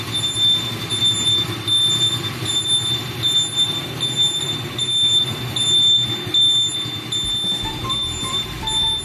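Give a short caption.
A 125cc ATV's single-cylinder engine idling, a steady mechanical rumble.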